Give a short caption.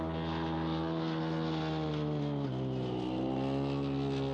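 Large piston engine and propeller of a giant-scale RC model aircraft running in flight, a steady pitched drone.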